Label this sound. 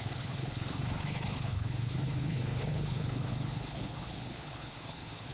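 motorcycle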